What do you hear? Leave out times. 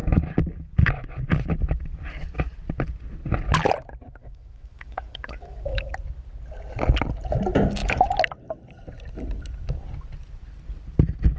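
Sea water sloshing and gurgling around an action camera dipped at and under the surface, with repeated sharp knocks and bumps on the camera housing.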